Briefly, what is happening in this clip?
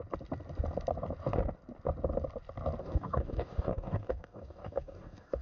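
Water sloshing and gurgling around an underwater camera fixed to a speargun, with many irregular knocks and clicks as the gun and its shooting line are handled.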